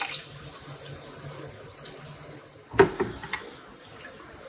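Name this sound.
water splashing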